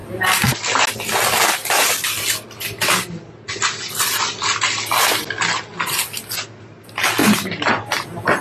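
Clear plastic bag crinkling and rustling in irregular bursts as it is handled and opened by hand.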